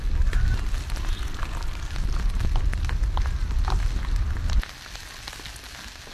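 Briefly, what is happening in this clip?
Food sizzling on a hot stone slab over a wood fire: a steady crackling hiss with many small pops.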